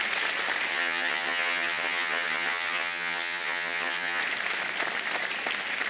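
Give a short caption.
Audience and orchestra applauding steadily.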